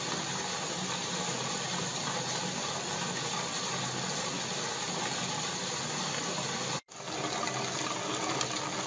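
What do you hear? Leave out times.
Water-filled plexiglass bubble wall running: air from an air pump fed through an air stone rises and bursts in a steady bubbling hiss, over a low pump hum.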